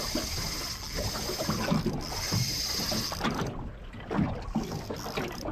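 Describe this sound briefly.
Wind buffeting the microphone and choppy water slapping against a small boat's hull, with a spinning reel being wound in several spells to retrieve a lure.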